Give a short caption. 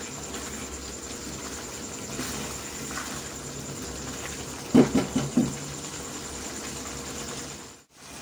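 Ridge gourd curry frying in a steel kadhai over a high gas flame, a low steady sizzle.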